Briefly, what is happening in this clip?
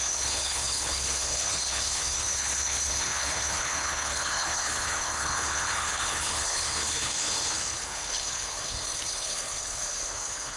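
Electric T-Rex 450-class RC helicopter in flight: a steady high whine from its motor and rotor.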